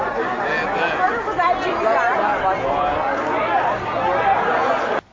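Several people talking at once, an overlapping chatter of voices, which cuts off abruptly near the end.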